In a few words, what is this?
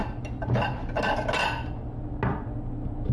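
kitchen knife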